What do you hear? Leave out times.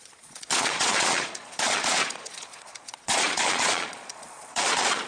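Rapid semi-automatic rifle fire.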